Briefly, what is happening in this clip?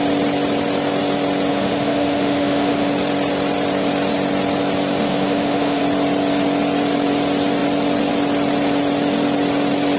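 Pressure washer running steadily: a constant motor-and-pump hum under the hiss of the water jet as soapy foam is rinsed out of a rug.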